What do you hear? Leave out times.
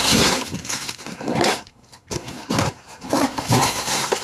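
Clear plastic wrapping and a cardboard box crinkling and rustling as a ring light is unpacked.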